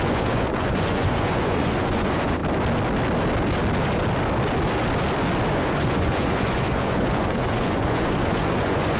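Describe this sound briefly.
First Great Western sleeper train running at speed, a loud, steady rushing noise with wind buffeting the microphone.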